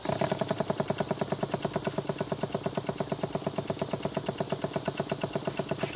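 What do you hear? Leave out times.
Stuart 10H single-cylinder horizontal model steam engine running fast on steam.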